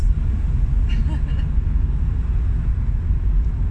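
Steady low road and engine rumble heard inside the cabin of a moving camper van.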